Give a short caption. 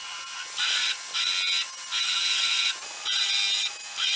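Belt grinder running.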